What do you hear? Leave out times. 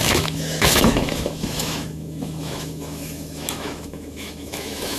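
Packaging crinkling, rustling and tearing as a parcel is opened by hand, with a few sharp knocks and clicks.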